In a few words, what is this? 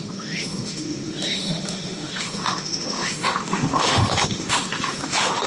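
footsteps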